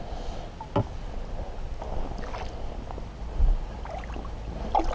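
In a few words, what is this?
water splashing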